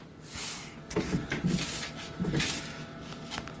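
Rustling and light bumps of a phone camera being handled and carried around a generator, with two brief low-pitched sounds about a second and two and a half seconds in.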